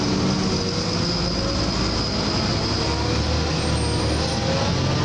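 Inside a Volvo B7LA Wright StreetCar bus: the diesel engine running under a steady, high, vacuum-cleaner-like whine from the bus's cooling fan.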